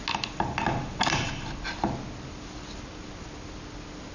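Light metallic clicks and clinks of small steel tailstock parts being handled and fitted into the lathe's tailstock. There are about six in the first two seconds, the sharpest about a second in.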